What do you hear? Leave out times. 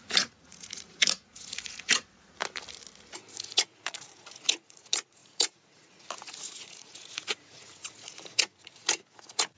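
Slime packed with foam beads being squeezed and pulled by hand.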